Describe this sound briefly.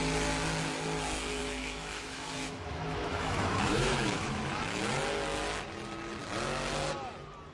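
Monster truck engine revving hard in bursts on a freestyle run, over loud arena noise.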